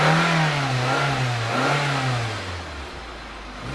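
2005 Hyundai Elantra's four-cylinder engine being revved, its pitch swinging up and down, falling back to idle about three seconds in, then climbing again near the end. The crankcase is overfilled with about two to three quarts of oil, so the engine is burning oil and smoking heavily, yet it runs without knocking.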